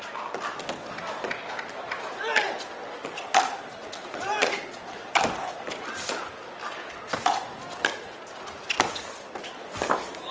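Paddles striking a plastic pickleball in a fast singles rally: a string of sharp hits about once a second.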